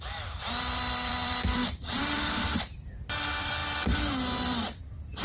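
Cordless drill with an 11/64-inch bit whining in four short bursts, each spinning up and winding down, as it widens small punched holes through a vinyl pool liner and rubber gasket for screws. A sharp click is heard about 1.6 s and about 4 s in.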